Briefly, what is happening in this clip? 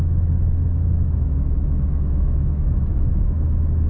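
Car driving at a steady speed.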